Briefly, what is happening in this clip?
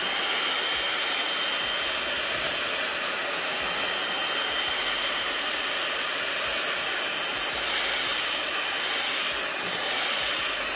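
Electric mixer running steadily at medium speed while whipping a mousse filling, a steady motor noise with a thin high whine over it.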